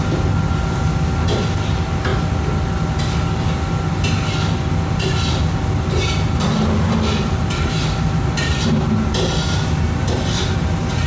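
Steady low rumble and hum of a commercial kitchen's wok range and extraction hood, with scattered clatter of metal utensils, pans and dishes being handled. The loudest clatters come about six and a half and eight and a half seconds in, and again near the end.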